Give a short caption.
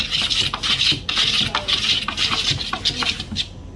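A cat's paws scrabbling and scratching fast against the side of a plastic storage tub.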